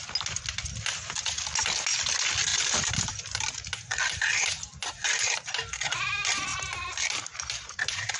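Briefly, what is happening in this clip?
Steel trowel scraping and tapping wet cement mortar across the top of a stone-clad pillar, a run of repeated scrapes and sharp clinks.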